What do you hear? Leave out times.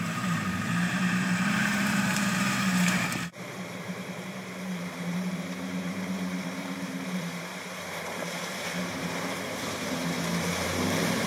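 Suzuki Samurai's four-cylinder engine running under load on the trail, its pitch rising and falling with the throttle.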